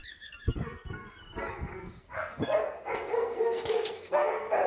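Akita barking and yipping in a run of short calls that become longer and denser in the second half, with a couple of low thumps about a second in.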